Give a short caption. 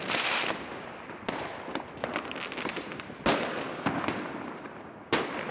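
Fireworks going off.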